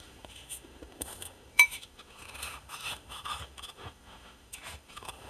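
Close-miked chewing of shaved ice: quiet, irregular crunching and crackling in the mouth, with one sharp click about one and a half seconds in.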